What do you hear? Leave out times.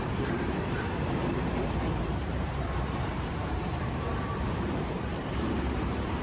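Road traffic running past a kerbside.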